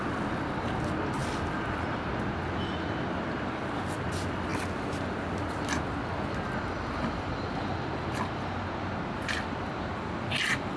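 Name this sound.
ambience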